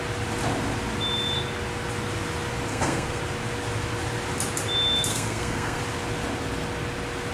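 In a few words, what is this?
elevator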